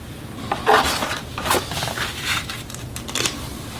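Paper handling on a wooden tabletop: a stiff printed card rustling as it is laid down and shifted, along with light handling of a watch. It comes as a few short rustles and soft taps, the loudest about a second in.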